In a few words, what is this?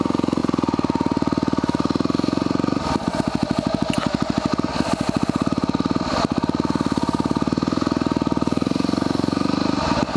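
motorcycle engine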